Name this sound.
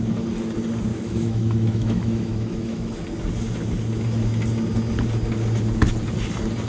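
conveyor lift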